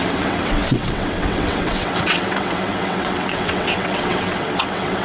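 A steady low machine hum with a few short crinkles and clicks from paper and plastic tubs being handled.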